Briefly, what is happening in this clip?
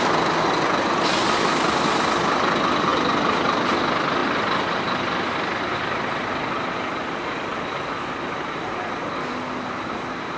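City bus driving past close by.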